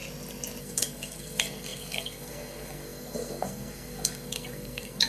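Water poured from an enamel kettle into a small teapot, a steady trickle, with a few light clicks along the way.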